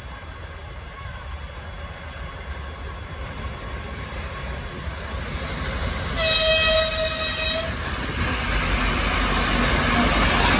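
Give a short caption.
Two-section 2TE10MK diesel freight locomotive.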